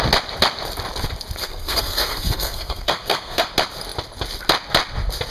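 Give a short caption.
Rapid handgun fire during a timed practical-shooting stage.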